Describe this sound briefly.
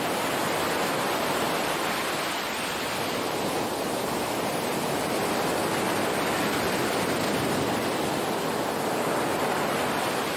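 Small waves washing onto a sandy beach.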